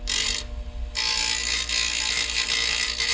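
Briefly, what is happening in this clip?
A 6-inch Central Machinery bench grinder runs with a steady motor hum.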